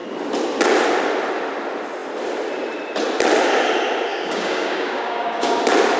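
Squash rally: the ball is struck by rackets and hits the walls, each loud crack ringing on in the court's echo. Three main hits come about two and a half seconds apart.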